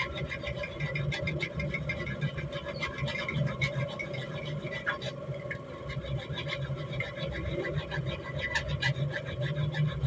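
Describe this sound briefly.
Hand file rasping in short repeated strokes against a small steel rifle ejector blank held in a bench vise, over a low steady hum.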